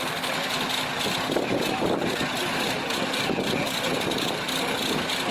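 Vintage tractor engine running steadily as it pulls a plough through stubble, with a rapid, even beat.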